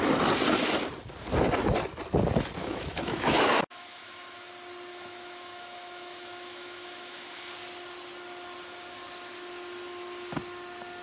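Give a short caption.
Wind rushing over a phone microphone and a snowboard scraping on packed snow while riding downhill, loud and uneven.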